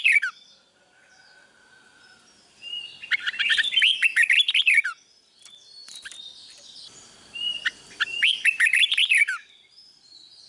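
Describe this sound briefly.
Red-whiskered bulbul singing.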